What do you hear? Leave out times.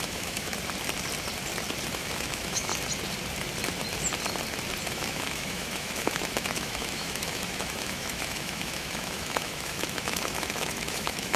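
Steady rain falling, with many individual drops pattering and ticking on a surface.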